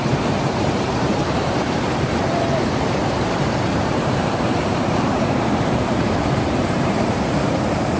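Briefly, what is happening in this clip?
Steady rushing of a waterfall, water pouring and splashing without a break.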